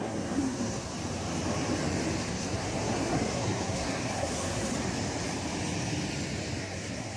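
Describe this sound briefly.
PESA 36WE electric multiple unit passing close by at speed.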